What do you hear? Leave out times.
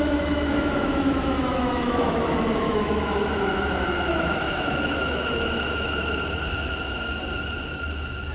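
New York City Subway A train pulling into the station: a rumble growing louder as it approaches, with an electric whine falling in pitch as it brakes.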